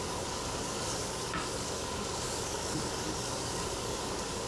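Garlic, ginger and onions frying in oil in a pot: a steady sizzle, with a couple of light clicks.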